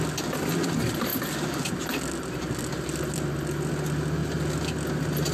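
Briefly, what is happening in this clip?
Land Rover Defender's engine running at low revs while crawling over rough, rutted ground, heard from inside the cabin, with scattered knocks and rattles from the body and suspension.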